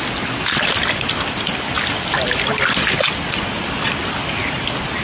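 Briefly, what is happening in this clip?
Shallow muddy water trickling faintly, with scattered small splashes and wet squelches as mud is packed by hand into a mud dam.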